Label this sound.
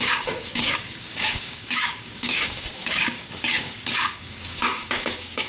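spatula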